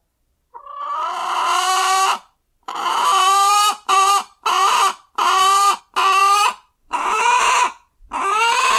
Chicken Wanting 2
A hen demands something
chicken, egg, farm, hen, nest, want